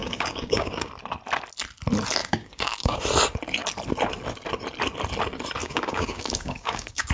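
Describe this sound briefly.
Close-miked chewing and crunching of food.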